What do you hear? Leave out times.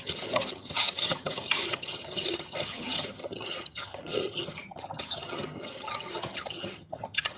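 Close-up crunching and crackling of frosty, snow-like ice as a person bites and chews it, with many irregular snaps and clicks.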